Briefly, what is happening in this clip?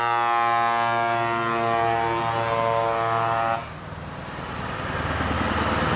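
Truck air horns blowing chords as heavy trucks drive past, over the trucks' engine and exhaust noise.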